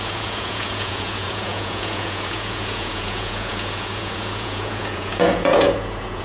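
Sliced onions and drumstick pieces sizzling steadily as they fry in a steel pan, stirred with a wooden spatula. Near the end come a few loud clattering knocks as a plate is set over the pan as a lid.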